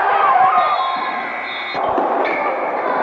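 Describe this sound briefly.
Basketball being dribbled and bounced on a gym floor during a game, over a steady layer of overlapping voices from players and spectators.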